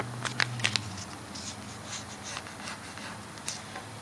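Sheet of origami paper being folded and creased by fingers: soft rustling and rubbing, with a few sharp crackles in the first second and fainter scraping after.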